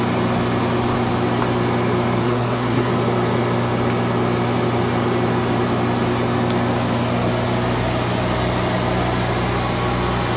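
Steady low hum over an even hiss from running aquarium equipment: air pumps and filters driving bubble streams in the tanks.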